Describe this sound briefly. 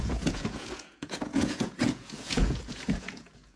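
A cardboard box being cut open with a small blade and handled.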